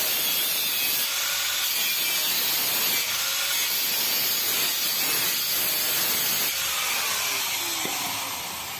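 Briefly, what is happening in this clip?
Power drill working on a steel gate near the floor.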